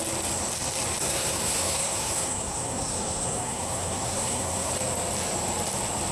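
Paint roller laying DuraTex roller-grade texture coating onto a speaker cabinet, a faint soft crackle, over a steady high-pitched tone and a low hum.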